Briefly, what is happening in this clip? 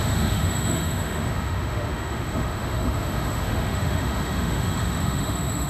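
Double-deck Vivalto coaches of a regional train rolling steadily past on the rails, a continuous rumble with faint thin squealing tones from the wheels.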